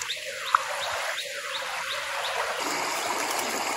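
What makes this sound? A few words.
stream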